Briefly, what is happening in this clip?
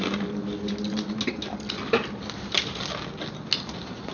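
Close-up eating sounds: crunching bites and chewing of crispy lechon kawali (fried pork belly with crackling skin), with scattered sharp clicks of cutlery and plates.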